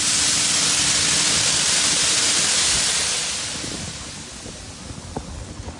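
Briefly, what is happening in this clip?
Crane machinery humming with a steady low rumble.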